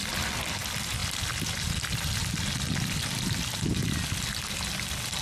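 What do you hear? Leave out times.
Tofu cubes frying in oil in a pan on a portable gas stove, a steady sizzle. Low rumbles come and go a few times.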